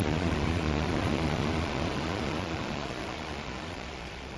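Ocean surf washing on the shore: a steady rushing hiss that slowly dies away.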